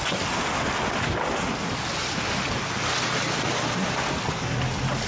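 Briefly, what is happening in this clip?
Wind buffeting the microphone over the rush of choppy water against a moving boat's hull, with several sharper splashes as it pounds through the waves.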